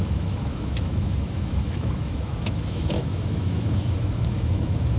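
Steady low rumble of a car driving on a rain-soaked road, heard from inside the cabin, with a few sharp taps of rain on the glass. A windshield wiper swishes across about three seconds in.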